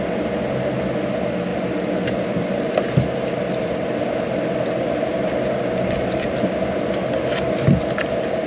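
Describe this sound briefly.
Small handling sounds.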